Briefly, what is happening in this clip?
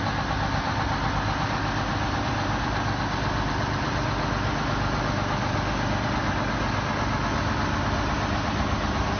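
1972 Brockway heavy-haul truck tractor's engine idling steadily.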